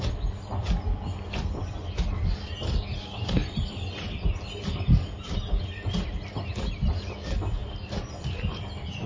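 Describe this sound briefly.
Hands kneading whole-wheat dough in a metal bowl: irregular soft thuds and squishes as the dough is pressed and folded. Steady high chirping carries on in the background.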